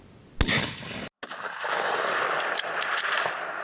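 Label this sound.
rifle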